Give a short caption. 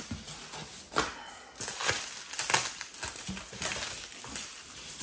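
Packing being handled inside a cardboard box: foam sheets and bubble wrap rustle and crinkle in short, irregular bursts, with a few soft knocks.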